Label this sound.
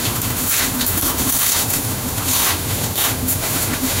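eating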